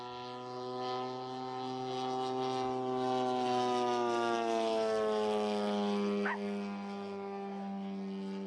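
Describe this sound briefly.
Engine and propeller of a large scale RC Sea Fury warbird model droning steadily as it flies by overhead. It grows louder and slightly higher in pitch as it approaches.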